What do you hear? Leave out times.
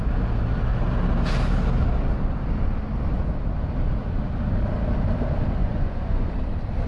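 Kawasaki Versys 650 parallel-twin engine running under way in traffic, heard from the rider's seat along with wind rush and road noise.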